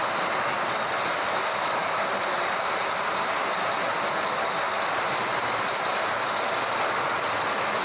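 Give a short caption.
Steady running noise of a heavy military truck's engine.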